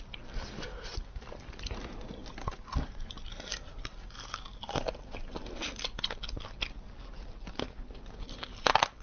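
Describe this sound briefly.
Close-miked crunching, biting and chewing of mala-spiced chicken pieces on the bone, a series of sharp, irregular crunches.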